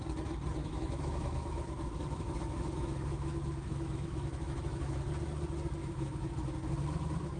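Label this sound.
car engine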